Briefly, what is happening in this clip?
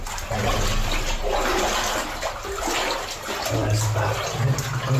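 Boots wading through shallow water, sloshing and splashing with each step.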